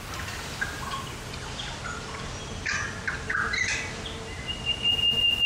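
Forest birds calling: a few short chirps a little past the middle, then a thin, steady high note held near the end, over faint outdoor background hiss.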